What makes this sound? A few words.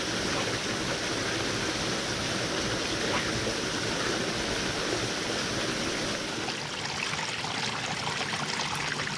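river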